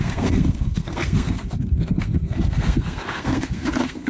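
A large live boal catfish thrashing while held in the hands, its body and tail slapping in rapid, irregular thumps.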